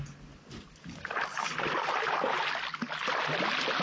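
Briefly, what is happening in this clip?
Bursts of splashing water as a hooked rainbow trout thrashes at the surface while it is played to the side of an aluminium boat.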